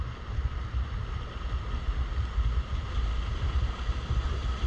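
Wind buffeting the microphone with an uneven low rumble, over the steady noise of flowing stream water.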